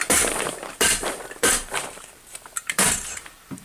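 Hammer stapler struck against wooden wall studs about four times at uneven intervals, driving staples through 6-mil polyethylene vapor barrier sheeting.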